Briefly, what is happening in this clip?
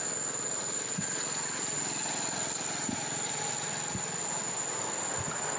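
Insects droning in the trees: a continuous, steady high-pitched buzz, with a few faint, brief low knocks.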